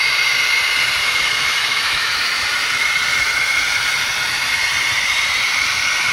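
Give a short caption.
Märklin mini-club Z scale model trains running on the track.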